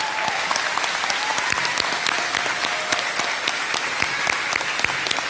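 Applause from the graduation audience, a steady patter of many people clapping, with a handful of louder, sharper claps close by standing out from about one and a half seconds in.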